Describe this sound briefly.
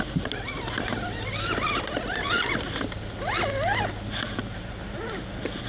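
RC rock crawler truck's electric motor whining up and down in pitch as the throttle is worked, with clicks and knocks from the truck's tyres and chassis against logs and branches.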